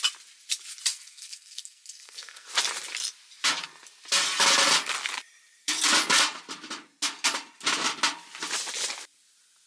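Split firewood clattering and knocking as pieces are taken from a pile and stacked into a metal wood stove's firebox: a run of sharp wooden knocks with several dense bursts of clatter. It stops abruptly near the end.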